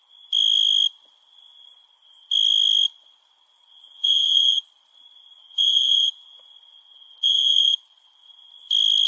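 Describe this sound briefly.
Night crickets: a steady high-pitched trill from a chorus.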